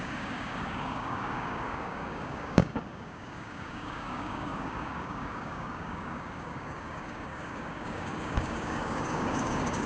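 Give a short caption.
Aerial fireworks shells bursting.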